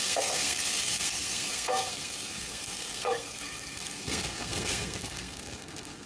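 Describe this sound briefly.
Chicken pieces sizzling in a frying pan.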